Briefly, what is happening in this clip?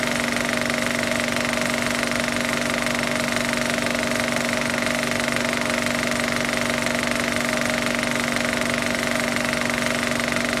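Steady, unchanging mechanical running noise with a constant hum in several pitches.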